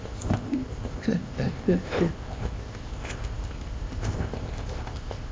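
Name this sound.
cable connector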